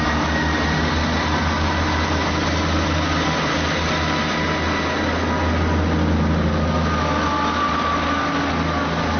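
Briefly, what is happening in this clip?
Diesel engines of a Class 158 diesel multiple unit running at close range as the train moves past along the platform. The sound is a loud, steady low hum with a thin high whine over it.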